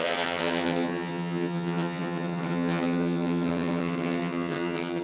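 USAF Thunderbirds F-16 fighter jets flying overhead: loud, continuous jet noise whose hissing upper part dies away about two and a half seconds in, leaving a lower rumble as the jets move off.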